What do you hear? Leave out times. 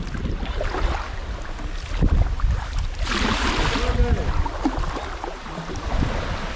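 Sea kayak paddling on calm sea water: small paddle splashes and water lapping at the hull, over a low rumble of wind on the microphone.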